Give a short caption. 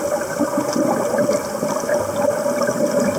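Underwater sound of a scuba diver breathing through a regulator.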